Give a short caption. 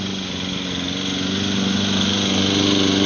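Mitsubishi L200 pickup's engine working hard under load on a steep dirt climb, the revs rising and wavering up and down as the tyres spin and throw dirt.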